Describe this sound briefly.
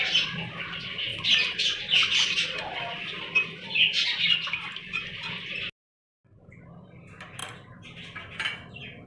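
Small birds chirping and squawking over and over, with a low steady hum underneath.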